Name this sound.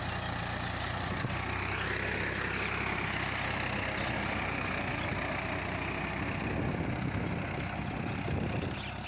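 tractor engine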